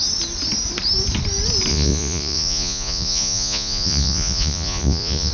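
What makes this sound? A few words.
birds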